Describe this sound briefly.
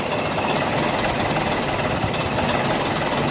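An engine or motor running steadily, an even mechanical drone with a faint high whine over it.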